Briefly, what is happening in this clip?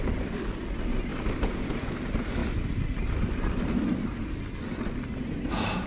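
Mountain bike rolling down a dirt trail: a steady rumble of tyres and wind on the microphone.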